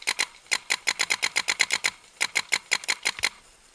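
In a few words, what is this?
paintball marker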